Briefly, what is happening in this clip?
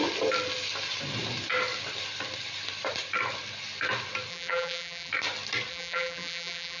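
Chopped shallots and green chillies sizzling in hot sesame oil in an earthen clay pot.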